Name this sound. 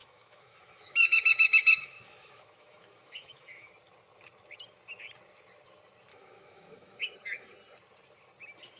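woodpecker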